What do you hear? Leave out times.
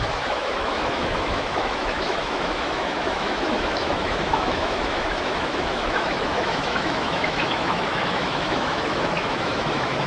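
Stream water running, a steady rushing.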